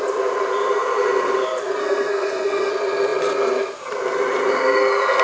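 Yucatán black howler monkeys roaring: a long, steady, droning call that breaks off briefly about four seconds in and then starts again.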